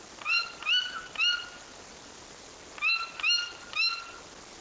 Hato Corozal, Casanare, Colombia - Tucan
17 April, 08:00